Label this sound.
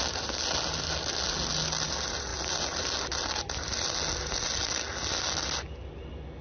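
welder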